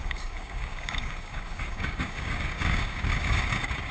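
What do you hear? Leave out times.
Wind buffeting the camera microphone over the rumble of a land sailer rolling across a dry lake bed. It grows louder over the stretch.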